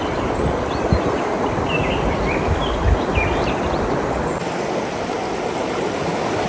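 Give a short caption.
Food frying in a pot with a steady sizzle, and a utensil stirring and clinking against the pot.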